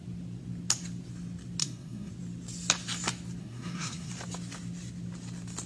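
Pages of a hardcover picture book being handled and turned: a few short paper crinkles and taps, the loudest about three seconds in, over a steady low hum.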